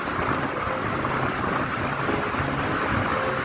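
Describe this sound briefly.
Steady rush of wind and road noise from riding in moving highway traffic.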